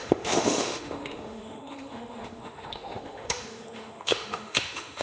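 A hand scraping and gathering rice on a ceramic plate, loudest about half a second in, then mouth-eating sounds: chewing with sharp wet clicks and smacks near the end as a handful of rice and pork is eaten.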